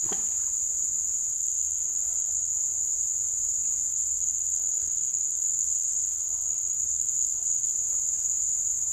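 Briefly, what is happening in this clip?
Steady, unbroken high-pitched insect chorus from the riverside vegetation.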